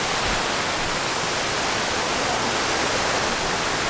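Many small fountains splashing: a steady, even rush of falling water.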